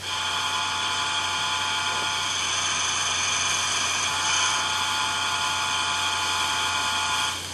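OO gauge Class 37 model's DCC sound decoder playing the diesel idling: a steady low hum with several high, steady whistling tones over it, dropping in level near the end.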